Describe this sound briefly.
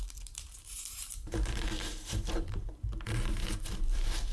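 Dry onion skin crackling and tearing as an onion is peeled by hand.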